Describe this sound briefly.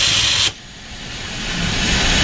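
LMS Stanier Black Five 4-6-0 steam locomotive 45305 hissing steadily with steam venting at its cylinders.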